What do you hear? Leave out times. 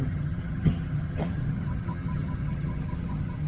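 BMW 328 xDrive's engine idling with reverse selected, a steady low drone carrying the whirring from under the car that comes from a faulty xDrive transfer case which drives neither axle.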